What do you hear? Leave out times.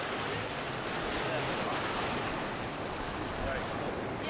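Small Mediterranean waves breaking on a sandy beach.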